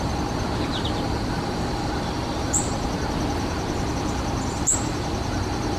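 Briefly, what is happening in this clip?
Outdoor background ambience with no clear call from the flicker.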